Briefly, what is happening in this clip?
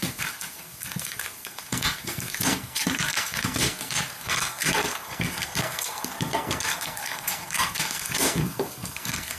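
Black plastic pet bowl stand being handled and adjusted: irregular clicks and knocks of its plastic legs and fittings.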